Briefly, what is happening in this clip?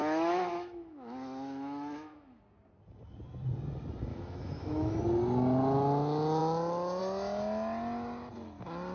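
Sports cars accelerating hard away one after another, about five runs in all. Each engine climbs in pitch through the revs and breaks at quick upshifts.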